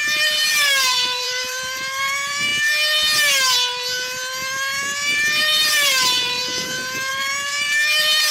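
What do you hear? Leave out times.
Control-line combat model aircraft's tiny 2.5 cc two-stroke engine running flat out at a high, buzzing pitch.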